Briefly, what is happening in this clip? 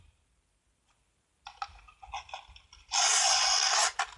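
Thin cardstock crinkling and rustling as a treat box is handled and its sides folded up, with ribbon drawn through its punched holes.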